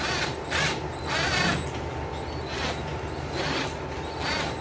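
Cordless drill-driver driving a screw in several short bursts, one of them longer with a fast rattling run.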